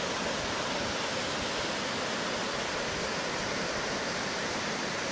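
A waterfall: water rushing steadily down a cascade, an even, unbroken roar of falling water.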